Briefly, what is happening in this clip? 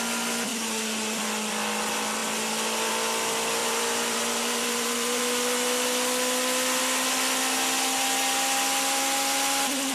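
Onboard sound of the Toyota TS040 Hybrid LMP1's 3.7-litre V8 at racing speed, over a steady rush of wind and road noise. The engine note holds steady.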